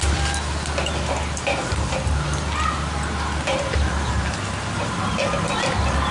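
Aluminium drink cans being set down on and shifted about a wire grill: a few separate light metallic clicks and taps, spread out irregularly.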